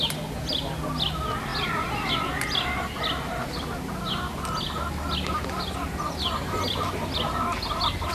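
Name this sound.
bird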